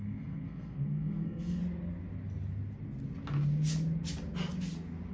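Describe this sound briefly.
A low, steady rumble that shifts in pitch a few times, with several light clicks and knocks as a small hand tool and a leather boot are handled on a workbench mat.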